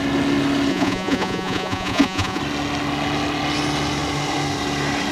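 Roto 85 four-stroke boxer engine of a 1/3-scale Fokker Dr.1 model triplane running steadily in flight, with an even propeller drone at a constant pitch that grows slightly fainter after about two seconds.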